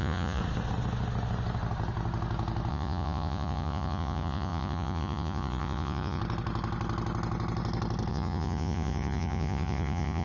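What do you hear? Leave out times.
2012 Harley-Davidson Street Glide's V-twin with an aftermarket Cobra exhaust.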